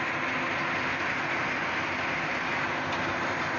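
Hot-mix asphalt drum-mix plant running: a loud, steady mechanical din with a faint steady hum through it.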